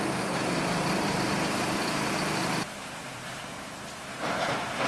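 Fire truck engine running steadily close by for the first half. After a cut the engine gives way to a quieter steady hiss, with louder noisy bursts near the end.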